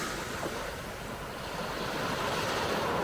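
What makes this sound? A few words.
sea waves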